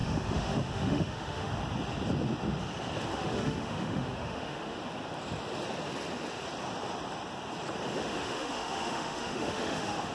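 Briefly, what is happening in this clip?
Small Gulf of Mexico waves breaking and washing up onto a sandy beach.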